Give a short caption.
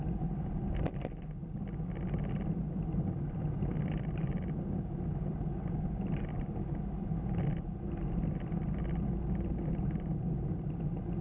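Steady cabin drone of a car cruising at about 50–55 mph, engine and road noise heard from inside, with a few faint short clicks scattered through.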